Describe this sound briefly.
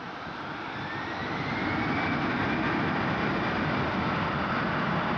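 Airbus A320 jet engines spooling up for the takeoff roll.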